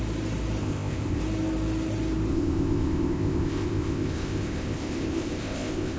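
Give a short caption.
JCB backhoe loader's diesel engine running steadily at a constant speed, with an even hum that holds the same pitch throughout.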